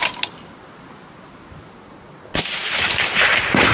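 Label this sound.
rifle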